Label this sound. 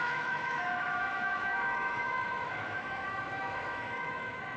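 ambulance siren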